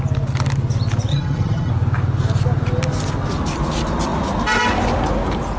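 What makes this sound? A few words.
vehicle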